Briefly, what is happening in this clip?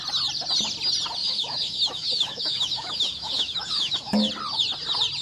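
A flock of chickens with many chicks feeding. The chicks peep densely and without a break, high-pitched, over scattered clucks from the hens.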